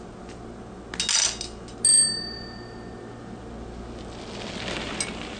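A bicycle bell rings once about two seconds in, its high ring fading over about a second and a half, after a brief rustle about a second in.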